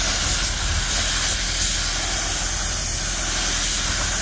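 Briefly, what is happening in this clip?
Compressed-air paint spray gun hissing steadily as it sprays paint.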